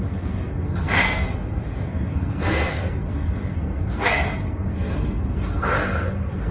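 A woman's sharp, forceful breaths, one with each kettlebell swing, five in all at about one every second and a half, over a steady low hum.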